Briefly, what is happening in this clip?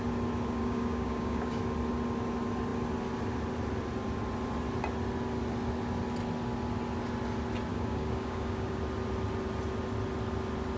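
A steady mechanical hum of a machine running.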